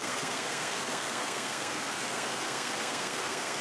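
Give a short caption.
Small mountain stream cascading over rocks in a series of little waterfalls: a steady, loud rush of falling water.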